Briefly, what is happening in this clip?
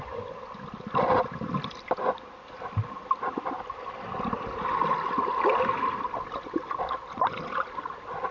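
Water sounds heard by a camera held underwater in a shallow, kelp-filled sea pool: irregular gurgling and bubbling with scattered sharp clicks and knocks.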